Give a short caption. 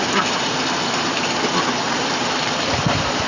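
Ducks quacking in short, scattered calls over the steady wash of water running from a garden hose into a small pond, with splashes as they bathe.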